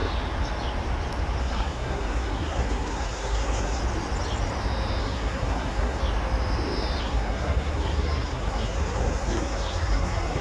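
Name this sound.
bird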